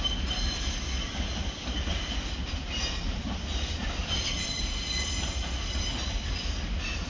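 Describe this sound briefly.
Container freight train's flat wagons rolling past in a steady low rumble, with high-pitched wheel squeal coming and going.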